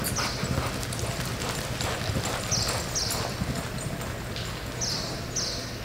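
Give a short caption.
A horse's hooves loping on soft dirt arena footing.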